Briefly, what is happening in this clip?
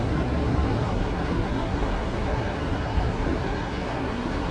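Wind buffeting the microphone over the wash of sea surf on the shore.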